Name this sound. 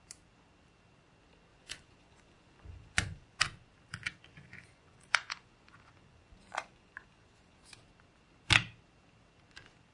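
magnetic balls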